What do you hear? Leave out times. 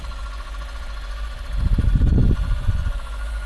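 Small handheld electric face device running against the cheek, a thin whine that wavers slightly in pitch as it is moved, over a steady low hum.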